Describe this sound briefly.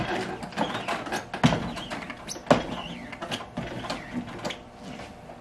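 Squeegee dragged across the mesh of a manual screen printing press, pushing the first coat of ink through onto a shirt, with several sharp clacks from the press's screen frame and arms.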